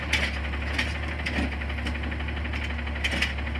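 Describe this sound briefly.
Automated side-loader garbage truck pulling up and stopping beside the carts.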